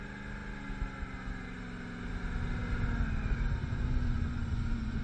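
Vintage Dodge Power Wagon truck engine running as the truck drives, a steady low drone with rumble whose pitch rises slightly a couple of seconds in.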